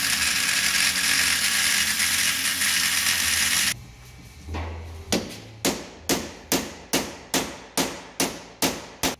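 Angle grinder cutting into the bearing on a steel differential carrier, stopping suddenly about three and a half seconds in. Then about ten sharp metal hammer strikes, roughly two a second.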